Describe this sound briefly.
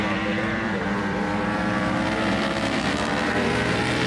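Superbike racing engines as several bikes pass one after another through a corner, engine pitch sliding up and down as they brake and accelerate.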